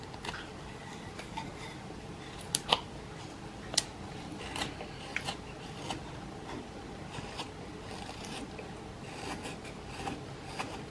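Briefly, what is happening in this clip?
A single carving knife whittling a basswood blank: short slicing strokes and crisp clicks as chips are cut out of the notches.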